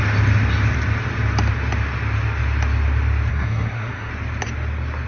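Steady low background rumble, with a few faint clicks of a metal tool against the phone's frame and back cover.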